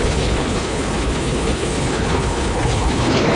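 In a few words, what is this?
thunderstorm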